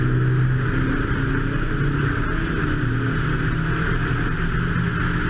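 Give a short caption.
BMW 2002's engine running hard at track speed, its pitch drifting up and down with throttle and gear changes, over a constant rush of wind.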